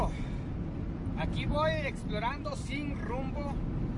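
Steady low road and engine rumble inside a moving car's cabin, under a man talking.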